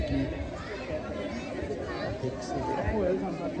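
Indistinct chatter: several voices talking over one another in a room, none clearly understood.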